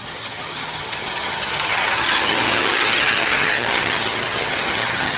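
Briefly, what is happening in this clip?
O-scale model train running on three-rail track: a steady whir of its motor and gears with the rattle of its wheels on the rails.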